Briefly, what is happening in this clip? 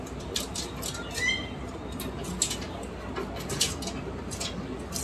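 A few short, faint chirping calls from a small caged pet, scattered among light clicks and taps.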